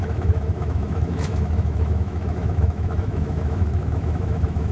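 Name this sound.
drag car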